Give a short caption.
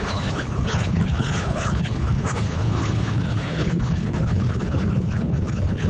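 A flock of gulls calling with short cries while wings flap close by, over a steady low rumble.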